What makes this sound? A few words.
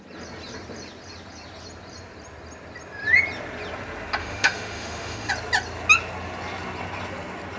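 parrot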